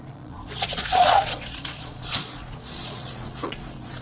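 Rustling and rubbing on a body-worn camera's microphone as the wearer moves and pushes through glass doors, in several hissing bursts over a steady low hum.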